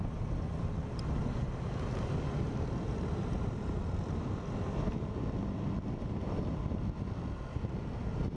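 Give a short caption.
Motorcycle on the move: its engine running steadily under heavy wind buffeting on the helmet camera's microphone.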